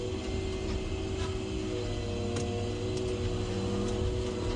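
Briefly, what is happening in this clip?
Diesel engine of a Timberjack 608B feller buncher running steadily under working load, heard from inside its cab, with a deep rumble and a steady drone.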